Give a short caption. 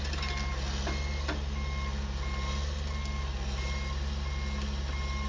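Bulldozer backup alarm beeping steadily on and off while the crawler dozer reverses onto a lowbed trailer, over its diesel engine running.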